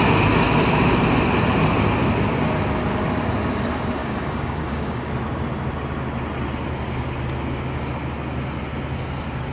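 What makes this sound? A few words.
diesel locomotive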